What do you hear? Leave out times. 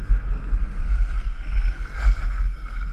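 Wind buffeting a body-worn action camera's microphone during a downhill ski run, a heavy rumble that swells and dips, with skis hissing and scraping over packed snow.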